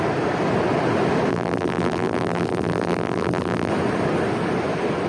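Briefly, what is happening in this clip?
Surf breaking and washing over a rocky, pebbly shore: a steady rush of waves that swells slightly and eases again.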